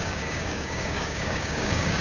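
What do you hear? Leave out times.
Land Rover's rebuilt four-cylinder petrol engine, bored out to 2.5 litres, running steadily, with the revs rising and falling a few times.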